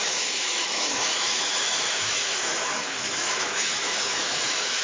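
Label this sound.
hand dryer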